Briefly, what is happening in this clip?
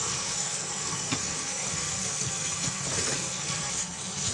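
Kitchen tap running steadily into a stainless steel sink as cups are rinsed under the stream.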